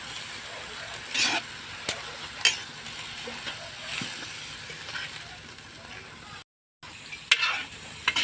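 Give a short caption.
Chopped kangkong (water spinach) stems sizzling in a large metal wok while a spatula stirs and scrapes them.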